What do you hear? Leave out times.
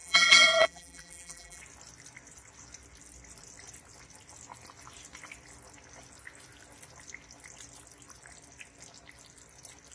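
Gravy simmering in a pan, with a steady faint bubbling and popping.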